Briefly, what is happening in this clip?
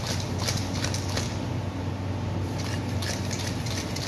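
Irregular clicking, knocking and rubbing of a small electric scooter's rubber inner tube being worked by hand with a tire tool, over a steady low hum.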